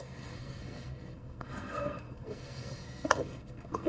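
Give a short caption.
Hands working a new rubber door bellow seal onto the door opening of a Whirlpool front-loading washer. The rubber rubs and creaks irregularly, with scattered small taps and clicks.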